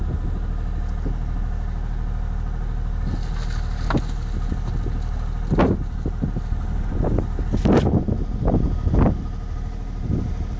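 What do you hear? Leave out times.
An engine idling steadily, with irregular knocks and scrapes over it.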